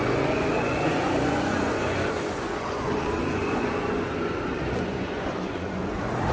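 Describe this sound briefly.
Moving city bus heard from inside.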